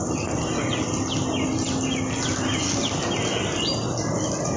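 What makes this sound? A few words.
chirping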